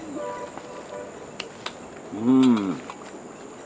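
Steady high-pitched chorus of insects such as crickets. About two and a half seconds in there is a short voiced 'hmm' from a person, and just before it a couple of faint clicks.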